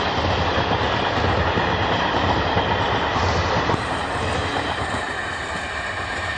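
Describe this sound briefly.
Express passenger train coaches rolling past at speed, their wheels rumbling loudly on the rails.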